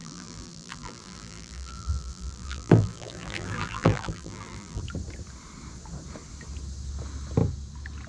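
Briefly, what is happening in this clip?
Scattered knocks and thumps from a fishing kayak as it is swung around on the water.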